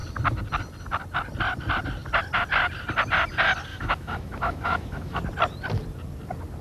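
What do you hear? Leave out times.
Red-legged partridges calling.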